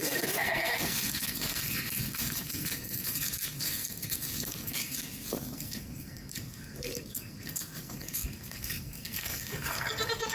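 Goats bleating: a short bleat about half a second in and another near the end, with the crackle of dry leaves under hooves in between.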